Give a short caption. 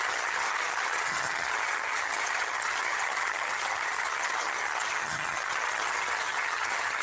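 A congregation applauding: a steady, sustained round of clapping from many hands.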